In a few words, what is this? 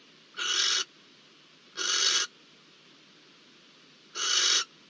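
barn owl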